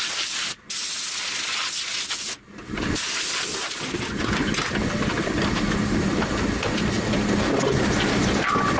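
MIG (wire-feed) welding on the steel frame: the arc gives a high, even, crackling hiss. It cuts out twice near the start, briefly, as the trigger is released.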